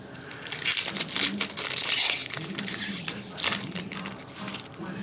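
Foil trading-card pack wrappers being torn open and crinkled by hand, in irregular crackling rips with a sharp, loud one a little past halfway.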